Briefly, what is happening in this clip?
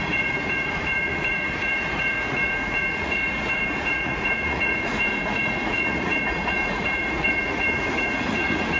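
Freight train rolling past, its wheels rumbling steadily on the rails. Over it runs an unchanging high ringing made of three tones.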